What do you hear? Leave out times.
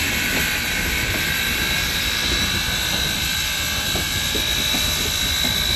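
Union Pacific Big Boy No. 4014, a 4-8-8-4 articulated steam locomotive, rolling slowly past with a steady rumble and hiss, and a high whine that slowly rises in pitch.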